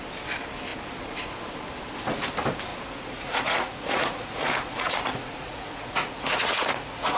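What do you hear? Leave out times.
Bedsheets rustling in a run of short bursts as a pet rabbit hops and shuffles about on the bed.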